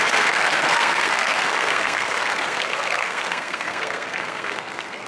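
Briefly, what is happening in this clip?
Studio audience applauding.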